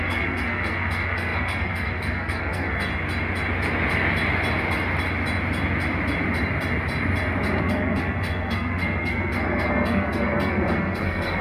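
Metra bilevel commuter train standing at the platform, idling with a steady low hum that grows a little louder near the end.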